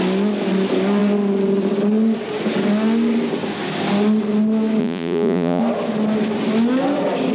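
Rally car engine revving up and down as the car is braked and accelerated through a slalom, the pitch rising and falling several times, with tyre hiss from the wet road.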